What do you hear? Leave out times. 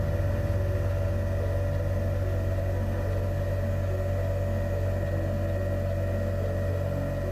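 Portable electric piston air compressor running steadily with a constant hum, feeding a gravity-feed paint spray gun, with the hiss of air and paint from the gun on top.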